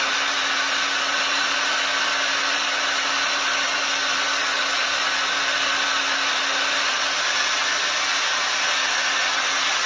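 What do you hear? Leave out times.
Hot-air brush running steadily, blowing hot air through damp hair: an even rush of air over a steady motor hum.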